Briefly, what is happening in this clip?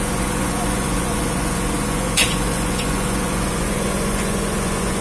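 A steady machine hum, like an engine running, with a few sharp clinks: one single clink.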